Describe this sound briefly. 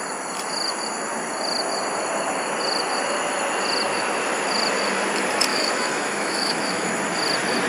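Night insects chirping: short chirps repeating irregularly, with steady high-pitched trilling above them, over an even background hiss.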